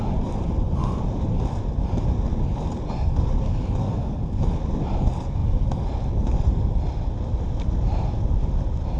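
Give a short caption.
A headwind buffeting the microphone in a steady low rumble, over inline skate wheels rolling on asphalt.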